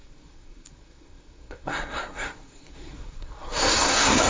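A person slurping instant noodles. There is a brief noise about two seconds in, then a long, loud slurp near the end.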